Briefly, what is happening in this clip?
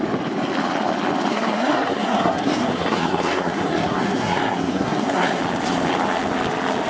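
Sikorsky S-92 helicopter flying low overhead.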